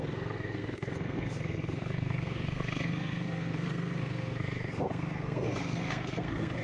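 Small motorcycle's engine running at a steady pitch while it is ridden over a rough dirt track. There are a few brief knocks, about a second in and again around five seconds in.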